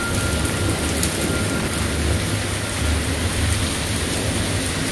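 Steady rain falling, with a low rolling rumble of thunder underneath.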